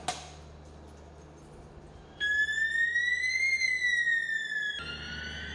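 Two sharp clicks at the manual call point as it is worked with its test key. About two seconds in, the wall-mounted fire alarm sounder starts up: a shrill tone that sweeps slowly up and back down, then restarts lower and climbs again. This is the addressable fire alarm system going into alarm from the call-point test.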